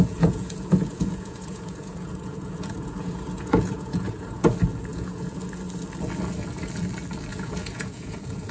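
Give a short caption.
Water in a stainless steel saucepan on an electric cooktop, fizzing and crackling as it heats.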